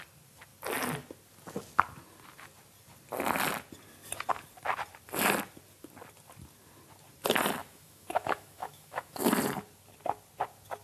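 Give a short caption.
A wine taster aerating a mouthful of red wine.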